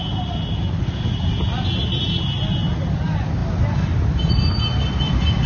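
Busy street noise: motorcycle and traffic engines under a heavy low rumble, with voices in the crowd. A high steady horn-like tone sounds for about the first half and again near the end.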